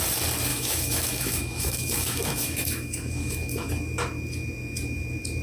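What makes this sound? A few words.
plastic bag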